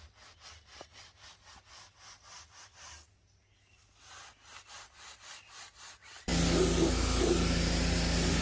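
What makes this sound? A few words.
brush scrubbing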